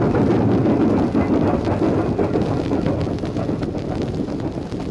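Old record playing on a Zenith console stereo's turntable: dense crackle and clicking surface noise over a rumbling hiss, easing off a little toward the end.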